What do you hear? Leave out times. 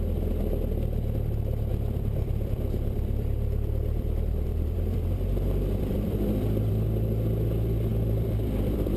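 Cessna 172's piston engine and propeller running at low taxi power, a loud steady low drone.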